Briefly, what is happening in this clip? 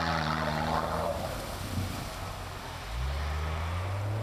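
Engine of an off-road 4x4 revving under load as it churns through a muddy ditch, the revs rising and falling with bursts of throttle.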